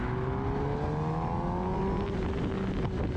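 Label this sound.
motorcycle engine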